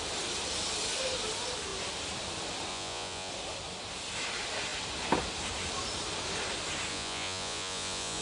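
Automatic gantry car wash running, its rotating brushes scrubbing the car under water spray: a steady hiss, with one sharp click about five seconds in.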